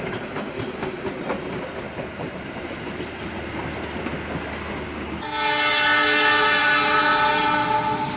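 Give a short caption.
Passenger coaches rolling past on the rails with steady wheel noise.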